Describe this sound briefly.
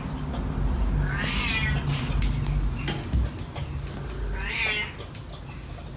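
Newborn cockapoo puppies giving thin, high, mewing cries, three in all.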